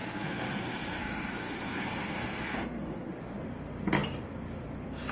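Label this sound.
sizzling food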